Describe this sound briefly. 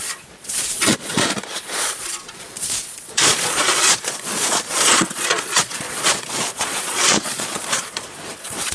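Metal-bladed snow shovel digging into and scraping through deep, packed snow.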